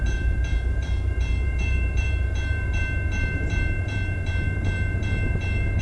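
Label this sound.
crossing bell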